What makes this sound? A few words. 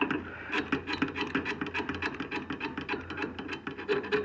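knife scraping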